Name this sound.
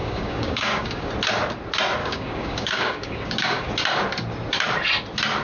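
hand tool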